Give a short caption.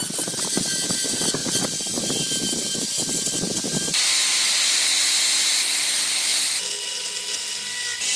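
Handheld rotary tool with a small burr grinding into wood: a steady motor whine over the rasp of the cutting, its pitch shifting between shots.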